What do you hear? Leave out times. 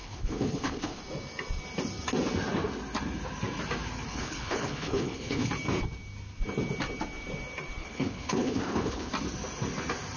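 Automatic N95 cup mask production machine running.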